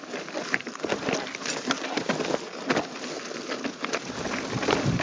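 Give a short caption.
Niner mountain bike rattling over a rough, technical trail on a descent, with many irregular knocks and clicks.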